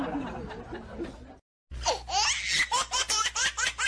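High-pitched laughter in quick, rhythmic bursts, about five a second, starting after a short break about one and a half seconds in. Before the break there is a dense, noisy mix of sound.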